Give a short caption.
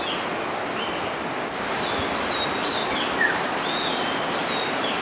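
Many birds chirping and calling in short, quick notes over a steady rush of water.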